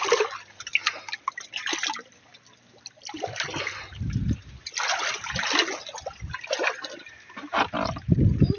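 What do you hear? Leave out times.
Shallow seawater splashing and trickling among shore rocks as someone wades.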